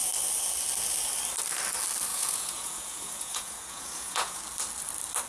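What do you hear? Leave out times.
Thermite (aluminium and iron oxide) burning in an aluminium drink can.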